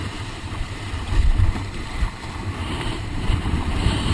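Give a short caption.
Wind blowing across the camera microphone, mixed with the rush and slap of water against a windsurf board sailing fast in strong wind.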